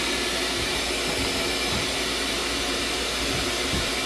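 Steady hiss at an even level, with a few faint soft thumps.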